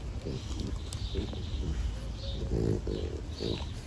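French bulldog breathing noisily through its short snout while holding a toy in its mouth, a string of short rough puffs, about two a second.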